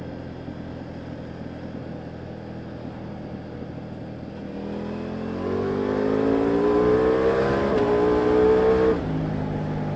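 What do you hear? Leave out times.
Ducati Multistrada V4 Rally's 1158 cc V4 engine, ridden at a steady road cruise.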